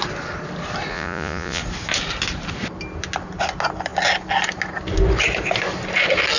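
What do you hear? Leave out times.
Small metal parts and hand tools being handled: scattered sharp metallic clicks and clinks, with dull low bumps in between, as the oil filter cover comes off the engine and the filter is pulled out with pliers.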